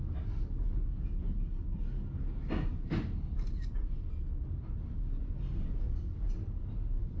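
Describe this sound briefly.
White Pass & Yukon Route passenger train running along the track: a steady low rumble.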